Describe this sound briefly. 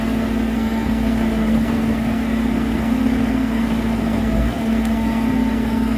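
Trailer-mounted diesel concrete pump running steadily under load while pumping concrete through its hose.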